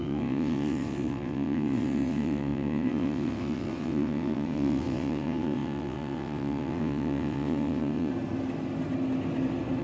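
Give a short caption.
Metal planer running steadily while it planes the ways of a cast-iron lathe bed. The machine has a constant low hum.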